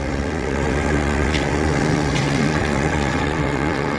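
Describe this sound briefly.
Compact farm tractor engine running steadily under load as the tractor backs away from the demolition.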